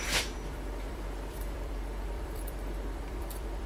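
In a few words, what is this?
hand tools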